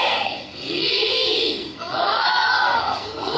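A group of children shouting together in long cries, each rising and then falling in pitch, repeated about three times with a short gap between.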